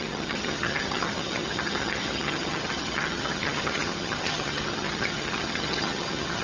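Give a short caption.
A pot of gochujang sujebi (Korean hand-torn dough soup in red pepper paste broth) bubbling quietly at a simmer, with a steady hiss and many small bubble pops.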